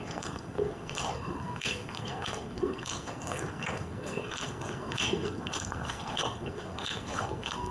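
Close-miked chewing of puri with chole masala: faint, irregular wet mouth clicks, about one or two a second, the loudest about five seconds in.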